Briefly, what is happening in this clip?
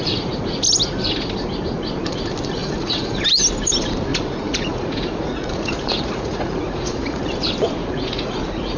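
Streaky-headed canary and other small birds bathing in a bird bath.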